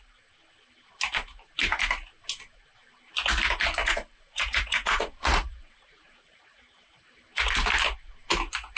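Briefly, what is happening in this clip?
Typing on a computer keyboard in quick bursts of keystrokes.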